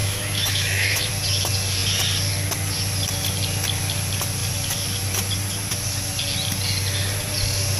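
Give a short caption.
Birds chirping and insects calling over a faint steady low hum.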